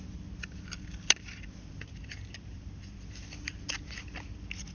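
Hard plastic blister packaging of a fishing lure being handled and opened: a scatter of small sharp clicks and crackles, the sharpest about a second in.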